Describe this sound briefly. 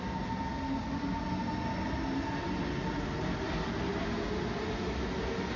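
SMRT C151 metro train accelerating out of a station: its traction motors whine in a smooth, steadily rising pitch over the rumble of wheels on rail as the cars pass close by.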